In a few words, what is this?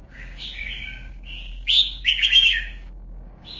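bulbul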